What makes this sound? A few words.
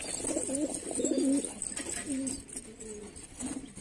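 pigeon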